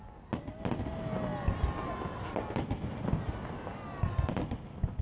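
Fireworks display: aerial shells bursting overhead with sharp bangs, about six in all, several coming in quick pairs.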